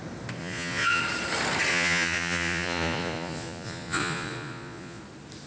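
A few sharp knocks and clanks, two of them with a short metallic ring, and a scraping rush lasting about a second and a half between them.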